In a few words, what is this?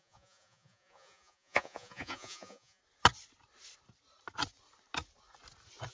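mattock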